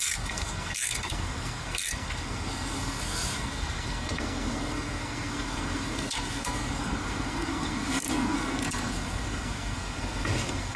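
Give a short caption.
Ratchet wrench clicking as a brake caliper's mounting bolts are tightened.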